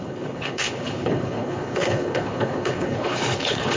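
Light clicks and taps of small parts and tools being handled as a portable computer's circuit-board assembly is taken apart: about half a dozen separate clicks spread through.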